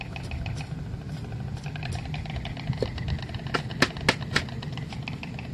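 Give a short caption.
Hand gardening.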